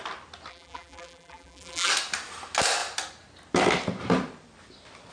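Plastic airsoft M4 rifle being handled as its magazine is pushed in: a few scraping clatters and one sharp click about three seconds in.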